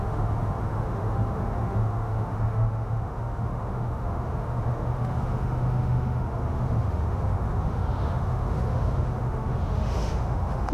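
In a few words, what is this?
engine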